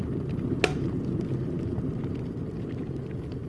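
A steady low rumble, with a single sharp click about half a second in.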